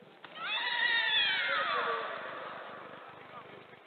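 A female karate fighter's kiai. One loud, high shout starts about half a second in, falls in pitch over about a second and a half, then fades.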